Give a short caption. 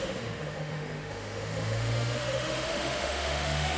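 Yamaha Ténéré 700's 689 cc parallel-twin engine heard through its stock exhaust, being revved.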